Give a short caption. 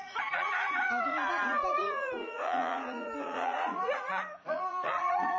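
Siberian huskies howling. The long drawn-out calls slide up and down in pitch.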